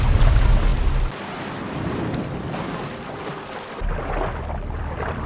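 Ocean surf and waves, with a loud low rumble that cuts off abruptly about a second in, leaving quieter wash of water.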